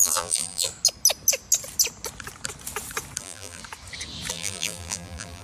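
Baby macaque crying in distress: a rapid run of short, high-pitched squeals, about four or five a second, for the first two seconds, then only a few faint squeaks.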